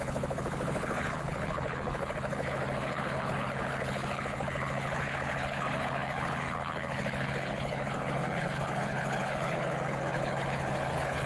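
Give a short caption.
Robinson R44 helicopter's rotor and piston engine running at close range as it lifts off from the ground and hovers low overhead.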